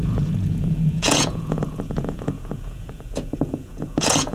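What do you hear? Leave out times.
Inside a Panoramic Mont Blanc gondola cabin riding the cable.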